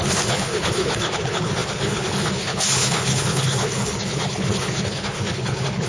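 A dog panting faintly close up, with a few soft clicks, the loudest about two and a half seconds in.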